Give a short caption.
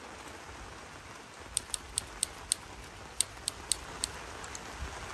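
Chicken frying in a pan of hot oil: a steady sizzle.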